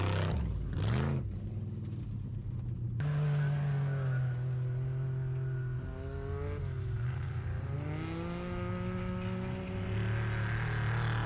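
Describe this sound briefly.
Off-road desert race vehicles running hard past the camera, one after another, their engines revving up and dropping back through gear changes, with a rush of tyre and dirt noise.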